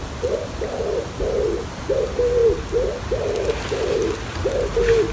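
A pigeon cooing: a long run of low, repeated coo notes, about two a second.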